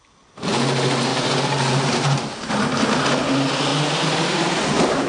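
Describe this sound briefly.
A small electric motor running loudly with a steady low hum.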